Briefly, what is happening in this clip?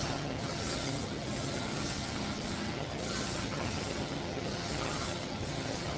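Steady, loud din of crab-processing-line machinery, conveyors and a rotating perforated stainless drum, with faint steady machine tones and occasional sharp clatters.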